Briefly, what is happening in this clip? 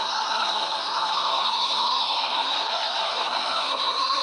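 Model Irish CIE 121 class diesel locomotive's DCC sound decoder playing its diesel engine sound through the model's small speaker, with the rattle of the model train's wheels on the track.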